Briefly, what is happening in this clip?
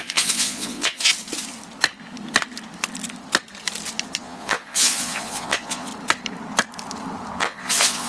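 Hand-forged carving axe chopping into a split birch log held upright on a chopping block, roughing out a spoon blank.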